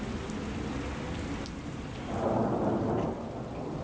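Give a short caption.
Heavy rain pouring steadily, with thunder rumbling low beneath it.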